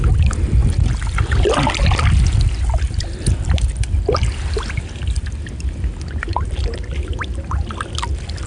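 Water trickling and sloshing as a gill net is hauled out of a muddy canal by people wading in it, with scattered small drips and splashes. The sound grows quieter about halfway through.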